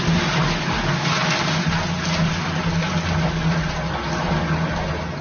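Water poured from a bucket into an empty glass aquarium, gushing and splashing onto the gravel bed. The pour starts suddenly and slowly tapers off toward the end.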